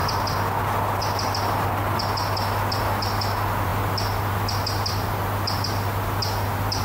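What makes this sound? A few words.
chirping animal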